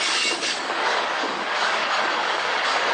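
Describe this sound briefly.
Freight train of covered hopper cars rolling past, its steel wheels clicking over the rail joints with a steady rolling noise.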